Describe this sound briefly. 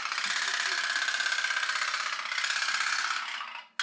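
Candle-powered pop-pop (putt-putt) toy boat running, its heated boiler diaphragm giving a loud, fast, steady buzzing rattle, a humming sound.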